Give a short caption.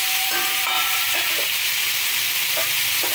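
Whole peeled pointed gourds (potol) sizzling steadily as they fry in oil in a kadai over a lowered flame, with scattered clicks and knocks through it.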